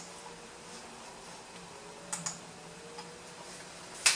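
A few clicks from working a computer's mouse and keyboard: two quick pairs of soft clicks, then a sharper click near the end, over a faint steady hum.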